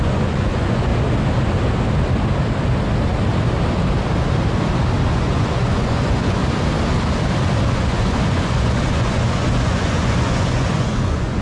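River water rushing over rocky rapids: a steady, even rush of noise that turns a little duller near the end.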